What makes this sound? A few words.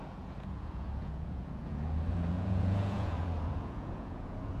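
motorcycle engine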